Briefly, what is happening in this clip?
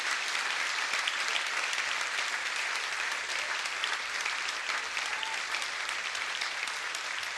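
Theatre audience applauding: dense, steady clapping that slowly dies down.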